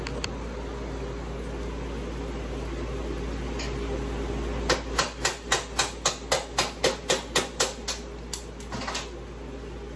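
A rapid series of sharp metal hammer blows on a mower deck mandrel (spindle) assembly, about four a second for some three seconds and then a few more. A steady shop hum runs underneath.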